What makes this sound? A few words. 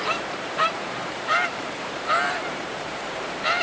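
goose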